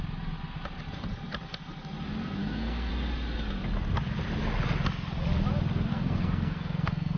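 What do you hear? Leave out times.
Car engine heard from inside the cabin as the car crawls over a rough, muddy dirt track, its pitch rising and falling with the throttle. Scattered clicks and knocks come from the wheels and underbody on the uneven ground.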